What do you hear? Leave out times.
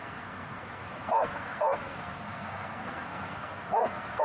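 A dog barking.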